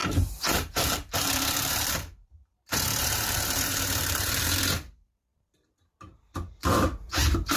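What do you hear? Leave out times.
Makita cordless impact driver driving 90 mm screws into pine.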